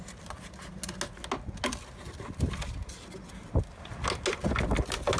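Plastic clicks, taps and rattles of a van's tail light bulb carrier being handled with gloved hands after its clips are released, coming thicker about four seconds in.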